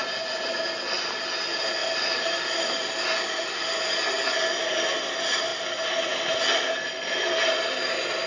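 Steel broad axe being ground on a treadle-turned water grindstone: a steady whine running through a gritty scrape, with slight swells. The stone is grinding slowly.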